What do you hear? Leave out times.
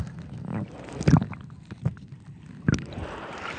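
Water sloshing and gurgling around a camera held under the surface, muffled.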